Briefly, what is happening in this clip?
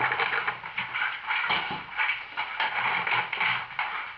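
A dog's claws scratching and clicking on the floor and door mat as it scrabbles and paces, in quick irregular bursts.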